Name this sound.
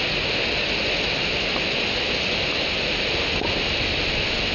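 tennis ball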